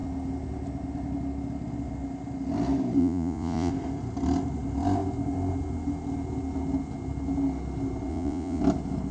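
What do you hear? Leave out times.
Sport ATV engine running steadily and revving as it is ridden around.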